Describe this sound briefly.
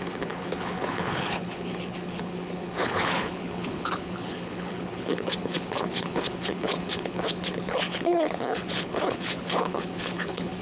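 A baby grabbing, scraping and mouthing a paperback book close to the microphone.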